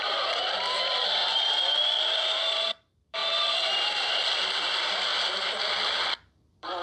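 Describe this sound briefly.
An audience of many overlapping voices talking and calling out at once in a hall.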